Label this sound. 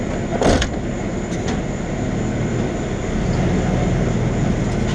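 knock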